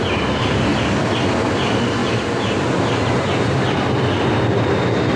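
Steady rumbling background noise with a row of faint, short, high chirps repeating about two to three times a second.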